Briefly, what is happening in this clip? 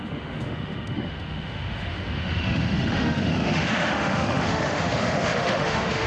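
Four turbofan engines of a C-17 Globemaster III at take-off thrust.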